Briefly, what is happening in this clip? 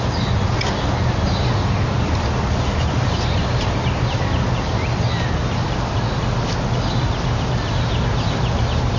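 Outdoor ambience: many faint, short bird chirps over a steady low rumble, with a few faint clicks.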